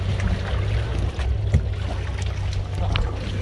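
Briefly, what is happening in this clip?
A fishing boat's engine running with a steady low drone, with scattered light knocks from men scooping catch out of a jellyfish-filled net by hand.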